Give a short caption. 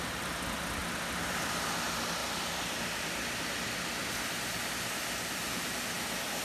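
Industrial double-sided 1300 mm wide belt sanding machine running, a steady whir of its motors and abrasive belts.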